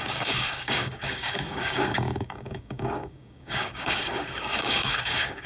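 Glossy pages of a K-pop album photobook being turned and smoothed by hand, rustling and sliding, with a short pause about halfway through and a crisp tap a little before the end.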